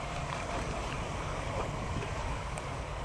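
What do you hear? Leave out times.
Wind buffeting the microphone over small sea waves washing in, with the faint whine of the RC surfer's brushless electric motor rising and falling as it rides.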